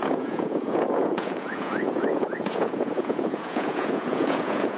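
Fireworks display: several sharp bangs of bursting shells, with a few short rising whistles in the middle, over steady traffic noise.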